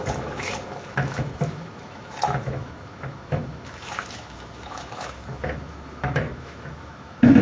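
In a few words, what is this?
water pouring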